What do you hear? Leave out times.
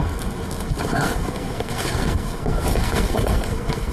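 Red plastic trim removal tool prying at the edge of a BMW F10 front door trim panel, with irregular clicks, creaks and knocks of plastic on plastic as the tool is worked in: the panel's retaining clips are still holding tight. A steady hum runs underneath.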